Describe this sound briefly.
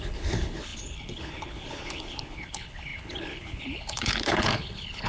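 About ten sharp knocks and clicks scattered through the stretch.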